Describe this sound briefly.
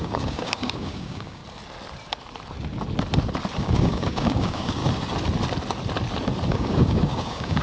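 Mountain bike rolling down a rough forest trail: tyres crunching over dry leaves and stones, and the bike rattling and knocking over roots and bumps in a rush of noise.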